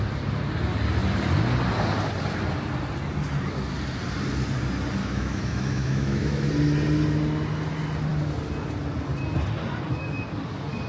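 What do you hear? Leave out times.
Street traffic: cars passing on the road beside the sidewalk.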